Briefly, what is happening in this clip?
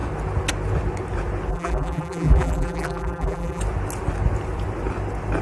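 Eating sounds: chewing and small mouth clicks, with soft knocks as fingers work shrimp and rice in a bowl, over a low steady hum.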